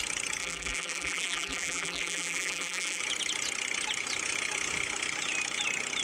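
Steady engine-like running noise from a miniature model tractor pulling a brick trailer, even and unbroken. Brief high falling chirps sound several times over it.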